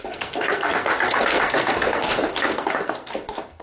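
Audience applauding: a dense patter of many hands clapping that swells within the first second and fades away near the end.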